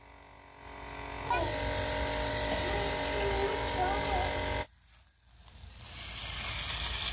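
Chicken leg quarters sizzling on a hot charcoal grill grate. The sound cuts out abruptly about halfway through, and the sizzle builds again near the end as annatto (atsuete) oil is brushed onto the legs and smoke rises.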